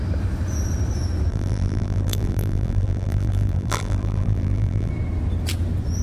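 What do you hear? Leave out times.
Metal air-rifle parts clinking and scraping as they are handled and taken apart by hand.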